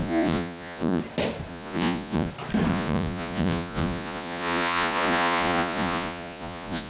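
Light knocks and pats on a hardwood floor, about two a second for the first four seconds, then a couple of seconds of rustling and one more knock near the end.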